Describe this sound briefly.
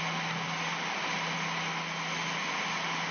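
Aircraft pushback tug's engine running steadily while it tows an Airbus A340 by a tow bar on the nose gear.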